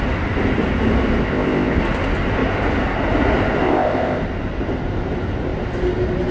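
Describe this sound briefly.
Running noise inside a Keikyu 1000 series electric train car, Mitsubishi full-SiC VVVF set: a steady rumble of wheels on the rails that swells and eases as the train travels.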